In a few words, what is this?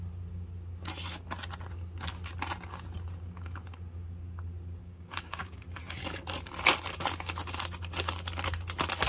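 plastic bag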